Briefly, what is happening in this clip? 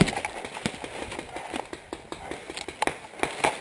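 Irregular sharp pops and cracks from paintball markers firing nearby, mixed with crunching footsteps on dry leaf litter.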